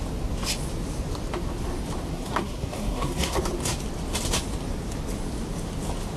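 Gloved hands handling the throttle pin and linkage at a tractor's governor housing: a few faint, scattered metal clicks and light handling noises over low steady background noise, with the engine not running.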